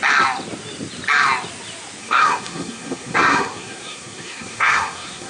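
Guinea fowl calling, a short harsh call repeated five times at about one a second.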